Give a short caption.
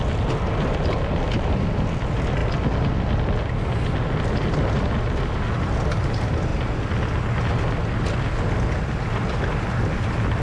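Wind buffeting the microphone of a camera carried on a moving road bicycle: a steady low rumble with an even hiss over it.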